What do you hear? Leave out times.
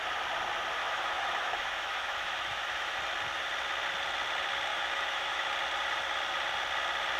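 Steady cabin noise of a Citroën Nemo 1.3 Multijet diesel van cruising in fifth gear at about 84 km/h on a wet road: an even hiss of tyres and road, with the engine running underneath.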